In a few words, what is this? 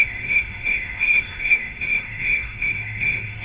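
cricket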